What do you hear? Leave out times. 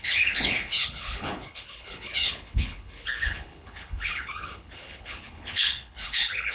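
Zebra finches calling: a near-continuous stream of short, repeated calls and chatter, with a few louder single calls standing out now and then.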